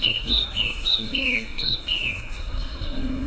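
Songbird singing a quick run of short, down-slurred chirps, alternating between two pitches, over low drawn-out calls that come and go.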